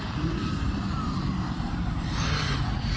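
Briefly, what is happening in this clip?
1/8-scale RC buggy's 1900 kV brushless motor on 4S being driven hard on concrete: a motor whine that rises and falls with throttle over the rush of tyres on the pavement, with repeated sharp surges as it accelerates.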